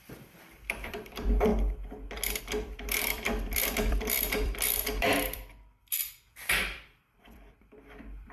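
Ratchet wrench clicking rapidly as it unscrews the lower banjo bolt on a pressure washer pump's brass manifold, then two sharp clicks a few seconds later.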